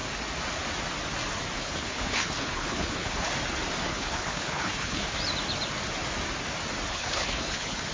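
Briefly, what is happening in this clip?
Steady rushing noise of heavy rain and fast-flowing floodwater.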